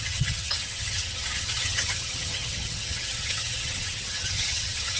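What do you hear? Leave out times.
Chopped soup vegetables and onions sizzling as they fry in a Dutch oven, a steady hiss with irregular low bumps and a few light clicks.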